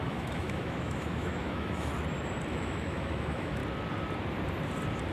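Steady low rumble and hiss of outdoor city ambience across calm water, with no distinct events.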